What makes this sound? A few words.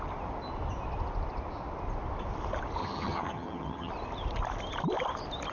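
fish splashing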